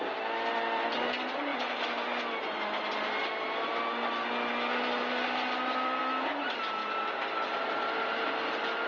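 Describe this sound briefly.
Rally car's engine at full throttle, heard from inside the cabin, pulling hard through the gears on a gravel road.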